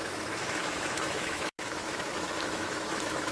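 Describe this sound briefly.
Minced-meat and tomato sauce simmering over low heat in a pan: a steady soft bubbling with small pops.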